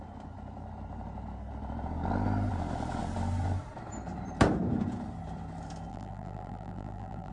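Diesel engines of a small crawler bulldozer and dump trucks running steadily, rising in load for about a second and a half near the middle. About four and a half seconds in there is a single sharp bang.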